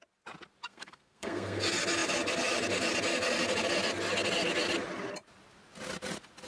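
Wood lathe running while a cloth or paper towel is rubbed against the spinning turned finial: a steady hiss over a low motor hum for about three and a half seconds, then shorter scuffs and rubs near the end.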